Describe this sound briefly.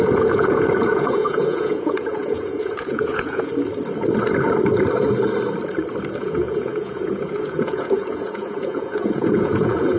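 Scuba diver breathing through a regulator underwater.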